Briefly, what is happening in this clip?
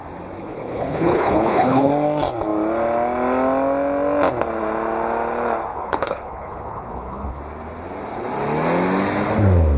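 Several cars accelerating hard past one after another, each engine note climbing through the revs and dropping back at every upshift.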